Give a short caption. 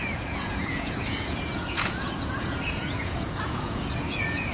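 Outdoor bird and insect ambience: scattered short bird calls over a steady high insect buzz, with half a dozen sharp clicks.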